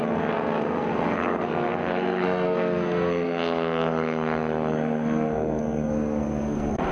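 Single piston-engine propeller plane flying overhead in an aerobatic pass: a steady engine drone whose pitch slowly falls as it goes by, shifting abruptly near the end.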